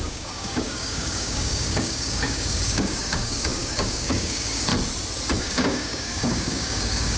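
Hammer striking the sheet-metal drive shaft tunnel in a truck cab floor: a dozen or so irregular metallic blows, roughly two a second, over a steady low hum.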